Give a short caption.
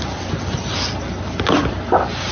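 Handling of a floured linen baker's cloth on a sheet pan: soft rustling.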